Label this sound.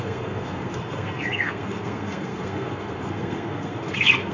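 budgie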